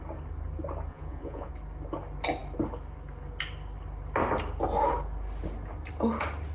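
Drinking from a glass: sips and swallows, with short clinks and knocks as the glass is handled, over a steady low hum. The sound cuts off abruptly near the end.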